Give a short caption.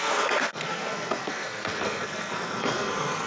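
Skateboard wheels rolling over a concrete bowl, a steady rolling rush broken by several sharp clacks from the board and trucks.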